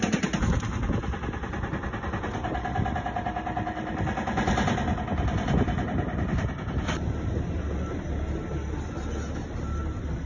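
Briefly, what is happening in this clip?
An engine running.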